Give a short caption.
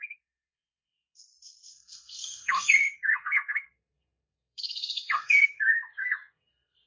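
White-rumped shama singing: varied phrases of clear gliding whistles, a fast trill and harsher scratchy notes, broken by short pauses.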